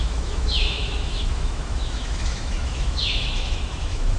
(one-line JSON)
{"title": "Chania 731 00, Crete, walk in the tunnel", "date": "2019-05-07 16:30:00", "description": "tunnel under the highway", "latitude": "35.51", "longitude": "23.95", "altitude": "45", "timezone": "Europe/Athens"}